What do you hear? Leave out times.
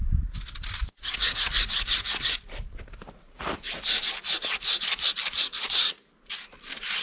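Fast, repeated scraping strokes on a hard surface, coming in three runs with short pauses between them.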